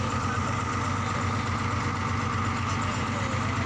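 An engine running steadily at an even speed, a constant unbroken drone.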